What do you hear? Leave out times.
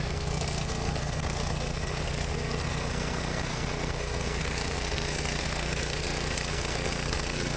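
Case 446 garden tractor's engine running steadily at a constant speed, driving its snowblower attachment.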